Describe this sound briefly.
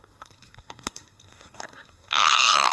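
Hard candy being crunched and chewed close to the microphone, small scattered clicks and crunches.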